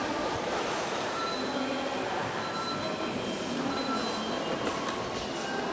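Steady echoing din of a busy underground pedestrian passage, with a few brief, thin, high-pitched squeals.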